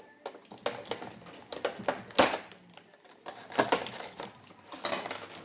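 Plastic blister packaging and zip ties being worked open by hand: irregular clicks and crackles, with a few sharper clicks spread through.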